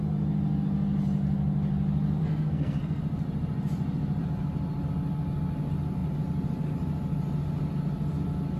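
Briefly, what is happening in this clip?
Diesel multiple unit heard from inside the passenger saloon as it pulls away, its underfloor engine droning steadily under power.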